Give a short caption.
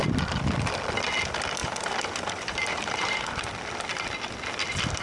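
Small child's bicycle with training wheels rolling on asphalt: a gritty rolling noise with scattered small clicks and rattles.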